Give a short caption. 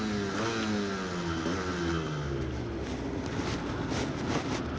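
Yamaha DT125X single-cylinder two-stroke engine with an Arrow exhaust, heard from on the bike while riding in traffic. The revs drop away early, hold steady for a while.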